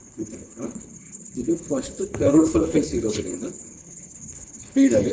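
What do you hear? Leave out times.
Steady high-pitched cricket trill running on without a break, under a man talking in bursts.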